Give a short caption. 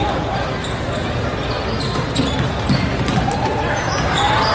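Basketball bouncing on a hardwood gym floor during a game, with sharp impacts, over a bed of spectator voices.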